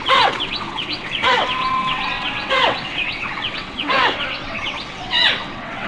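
A flock of sheep bleating, one call after another about every second or so, with many small birds chirping throughout.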